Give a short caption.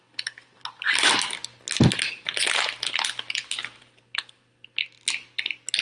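Foil blind-bag wrapper and cardboard box being handled, crinkled and torn open, in scattered bursts of rustling with quiet gaps.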